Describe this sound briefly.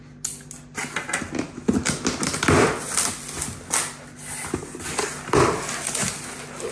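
A cardboard shipping box being opened by hand: packing tape is slit and torn in several long scraping strokes, and the flaps are handled with a few sharp clicks and knocks.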